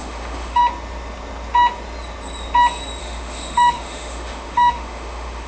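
Aspen Class IV therapy laser sounding its emission beep while the probe is firing: six short, identical mid-pitched beeps, evenly spaced once a second.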